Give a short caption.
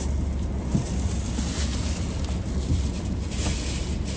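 Car interior with the engine idling and the heater fan blowing: a steady low hum under an even hiss of air.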